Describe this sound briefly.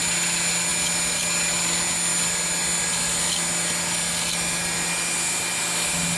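Tormach 1100MX CNC mill spindle running steadily while an end mill cuts aluminium under coolant spray: a constant hum and whine with scattered crackles.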